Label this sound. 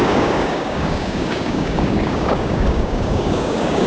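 ocean surf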